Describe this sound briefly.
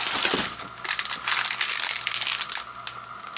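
Clear plastic overwrap on a pack of paper microwave popcorn bags crinkling in bouts as it is handled and opened.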